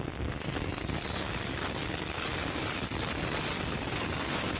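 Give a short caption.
Benchtop band saw running, its blade ripping a thin wooden board in two passes.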